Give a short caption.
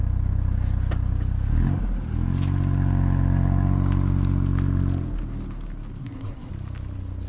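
Ford Fiesta MK8 ST's 1.5-litre turbocharged three-cylinder engine, with an aftermarket Scorpion exhaust, idling steadily.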